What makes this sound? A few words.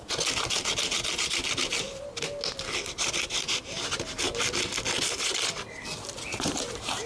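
sanding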